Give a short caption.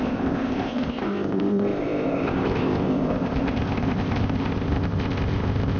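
Custom tube-chassis car's engine and exhaust, heard from the open cockpit, accelerating hard.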